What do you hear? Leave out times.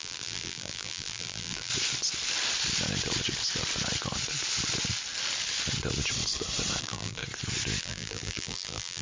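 Unintelligible ASMR whispering and low mumbling in a deep male voice close to the microphone, coming and going in short phrases, with scattered small mouth clicks.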